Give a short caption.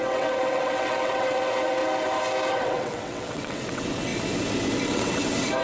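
Diesel freight locomotive's air horn sounding two long blasts, each a chord of several notes.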